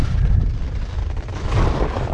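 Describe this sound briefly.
Wind buffeting the microphone, with ski edges scraping and chattering on hard, wind-scoured snow and rock as the skier sidesteps down a steep slope.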